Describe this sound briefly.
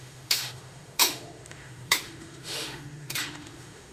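Metal spoon stirring Malabar spinach and egg in a metal wok.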